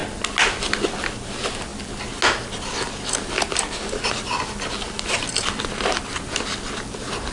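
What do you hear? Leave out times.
Hands pressing foam-and-fabric helmet padding into a Shoei Neotec 2 shell: faint rustling of the pads with several sharp plastic clicks.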